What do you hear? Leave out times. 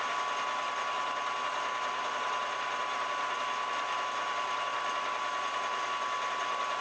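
Metal lathe running with its spindle turning and no cut being made: a loud, steady running noise with a high, even whine from the motor and gearing.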